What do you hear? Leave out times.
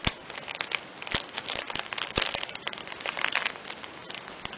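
Irregular crinkling and rustling of a fabric playmat as a kitten and an adult cat shift and wrestle on it, in uneven bursts of crackly clicks.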